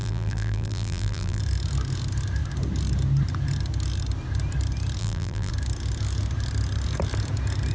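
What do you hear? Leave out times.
Ice-fishing reel clicking faintly in short spells as a hooked fish is played on the line, over a low steady rumble.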